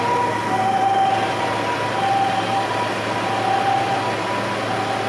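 Japanese ambulance siren sounding its two-tone hi-lo "pee-po" call, alternating steadily between the two notes and slowly fading as the ambulance drives away, over street traffic noise.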